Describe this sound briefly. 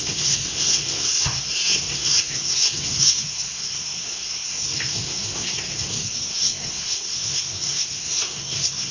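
Tap water running steadily while a stiff brush scrubs a small metal jug held under the stream, in quick rasping strokes that come thick and fast for much of the time.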